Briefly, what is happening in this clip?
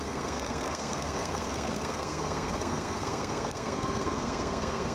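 Stick (shielded metal arc) welding on steel plate: the electrode's arc crackling and hissing steadily.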